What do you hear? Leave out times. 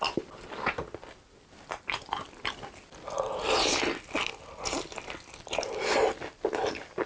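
Close-miked biting and chewing of sauce-glazed Korean seasoned fried chicken on the bone. The crispy coating crunches in an irregular string of bites.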